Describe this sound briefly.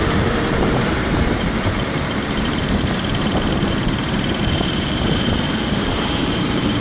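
Many Simson two-stroke moped engines running together in a riding column, a continuous loud engine din.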